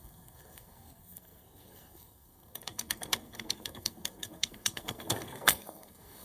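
Plastic axle cap on a lawn tractor's steel rear wheel being worked loose by hand: starting about two and a half seconds in, a quick run of small plastic clicks and scrapes, with the sharpest snap about five and a half seconds in.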